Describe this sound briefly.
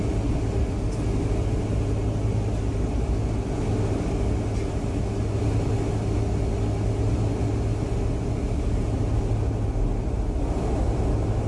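De Havilland Canada Dash 8-300's Pratt & Whitney PW123 turboprops and propellers running, heard inside the cabin: a steady low drone with a hum of several tones.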